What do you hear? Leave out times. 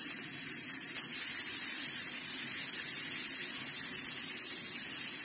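Chicken pieces in a lemongrass marinade sizzling loudly on a hot ridged grill pan.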